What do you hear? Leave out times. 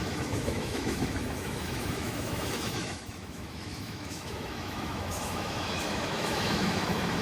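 Freight train of loaded double-stack container cars and tank cars rolling past close by, wheels clicking and rumbling over the track.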